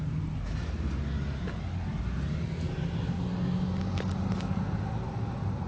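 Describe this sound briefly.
A motor vehicle's engine running close by: a steady low hum whose pitch drifts slightly.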